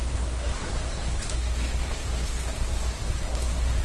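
A handful of faint, short computer mouse clicks over a steady low electrical hum.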